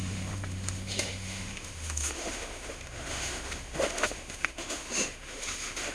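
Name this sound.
car engine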